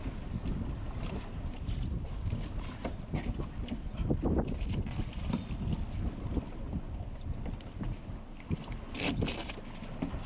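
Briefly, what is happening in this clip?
Wind buffeting the microphone on a small open boat in choppy sea, a rough, uneven rumble with the wash of the water, broken by scattered short knocks.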